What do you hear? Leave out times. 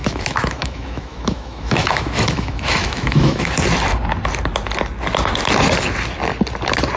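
Plastic MRE packaging being handled close to the microphone.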